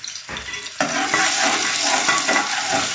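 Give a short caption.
Sliced onions sizzling in hot oil in an aluminium pot as they are browned, stirred with a metal spoon that clicks and scrapes against the pot.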